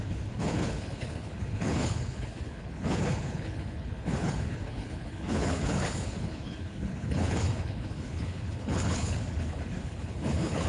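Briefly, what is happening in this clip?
Double-stack intermodal freight train rolling past: a steady low rumble from the cars.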